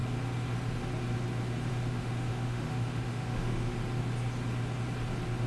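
Steady machine hum with an even hiss, heard inside the gondola of a flight-training centrifuge that keeps turning at its low resting speed of about 1.5 G between runs.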